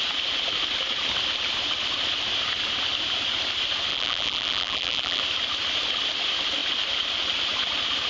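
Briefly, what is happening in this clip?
Steady rush of a rain-swollen wet-weather creek spilling and splashing down small rock ledges and cascades toward a waterfall.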